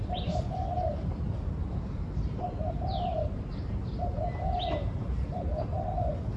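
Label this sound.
dove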